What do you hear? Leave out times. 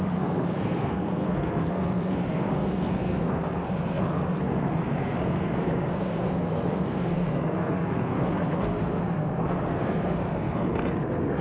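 Wind rushing over the microphone of a camera worn in wingsuit flight, a loud, steady roar with a low drone running through it.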